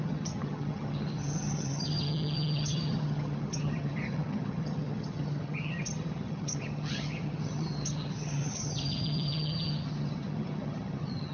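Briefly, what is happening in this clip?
Birds calling.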